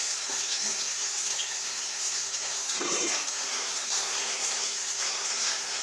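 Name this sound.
rain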